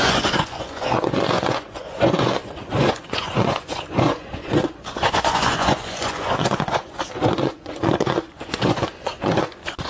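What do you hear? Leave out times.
Shaved ice crunching and crackling in the mouth, close-miked: bite after bite with sharp crisp clicks as the ice is chewed.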